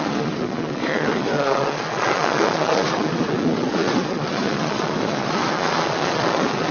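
A speedboat under way: wind buffeting the microphone over the steady rush of water and the boat's engine. A voice is briefly heard about one and a half seconds in.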